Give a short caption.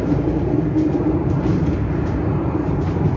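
Parsenn funicular car running downhill on its rails: a steady low rumble, with a few short clicks at irregular moments.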